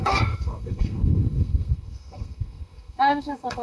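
A pickaxe strikes dry, stony earth once, followed by a couple of seconds of scraping and crumbling soil as the hole is dug. A voice speaks briefly near the end.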